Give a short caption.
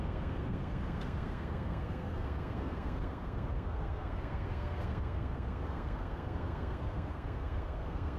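Steady road and traffic noise from a drive through city streets: a constant low rumble with a hiss above it that doesn't let up.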